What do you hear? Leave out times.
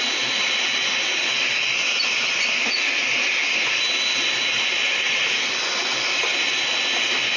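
Small electric hair dryer running steadily, a rushing air noise with a faint hum.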